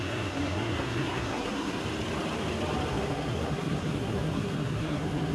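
Steady indoor room noise: a low hum with an even hiss and no distinct events.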